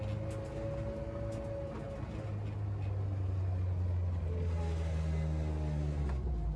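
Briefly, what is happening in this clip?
Turbocharged Toyota 3S-GE BEAMS inline-four in an AE86 running steadily as the car is driven, its pitch rising and falling slightly.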